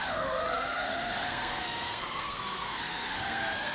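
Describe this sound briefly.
FPV drone's brushless motors and propellers whining at close range, heard from the camera on the drone itself.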